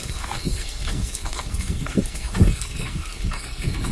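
Bare feet wading through shallow water and mud in a flooded paddy, a splash and slosh with each step, about two steps a second.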